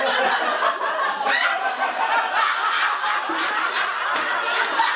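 Audience laughing at a joke.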